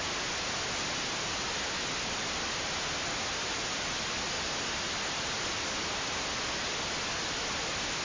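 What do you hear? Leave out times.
Loud, steady hiss of static from an analog FPV video receiver that has lost the quad's video signal.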